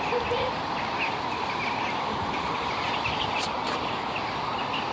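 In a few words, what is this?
bird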